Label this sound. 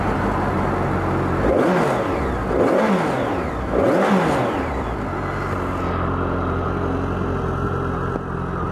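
motorcycle engine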